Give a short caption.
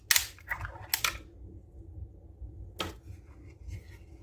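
Sharp plastic clicks and cracks from a black 3D-printed charging-base housing being twisted and worked by hand.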